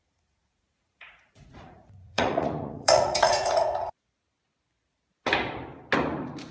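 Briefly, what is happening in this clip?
Snooker balls knocking on a full-size table: sharp clacks of cue tip on ball and ball on ball, and a jumped cue ball landing and bouncing on the cloth and cushions. The knocks come in a string of separate hits.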